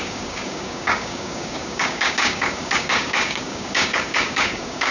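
Chalk on a blackboard while an equation is written: irregular sharp taps and clicks, one or two at first, then several a second from about two seconds in.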